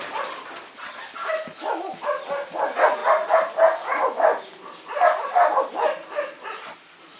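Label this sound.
dog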